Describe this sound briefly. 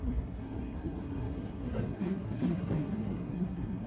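Double-stack intermodal well cars rolling past: steady noise of steel wheels on rail, broken by sharp clanks and clicks.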